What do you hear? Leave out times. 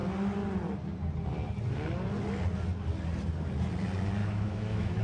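Several demolition derby cars' engines running together.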